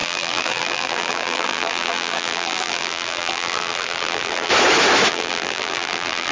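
Union Pacific Big Boy No. 4014, a 4-8-8-4 articulated steam locomotive, and its train passing at close range: a loud, steady rush of steam and wheels rolling on the rails as the engine, its tender and the cars go by.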